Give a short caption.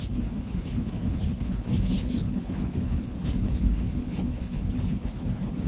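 Gel pen writing kanji on paper: a series of short, faint scratches as each stroke is drawn.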